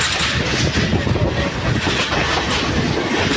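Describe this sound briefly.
Class S11 diesel multiple unit running at speed, heard from an open door: the wheels run on the rails under a steady rush of wind past the opening.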